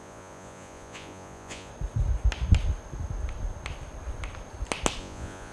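Chalk on a blackboard while writing: a scattered series of sharp clicky taps as the stick strikes the board, with some dull low thumps about two to three seconds in.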